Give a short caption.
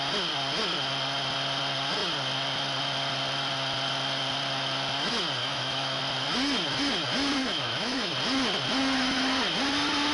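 SH PT21-P3 3.48 cc nitro glow engine of a 1/8 RC buggy, heard from a camera mounted on the car. It idles steadily with a few short blips of throttle.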